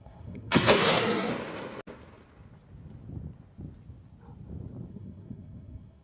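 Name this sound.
rifle shot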